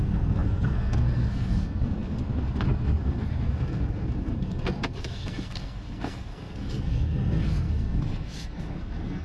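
Tow truck with a self-loading wheel-lift running at low speed: a steady engine rumble with the knocks and clanks of the lift arms and hydraulics being worked as it lines up to pick up a car.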